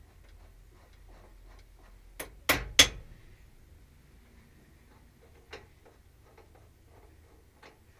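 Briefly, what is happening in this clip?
Light metallic clicking and ticking from a wrench working the milling machine's drawbar.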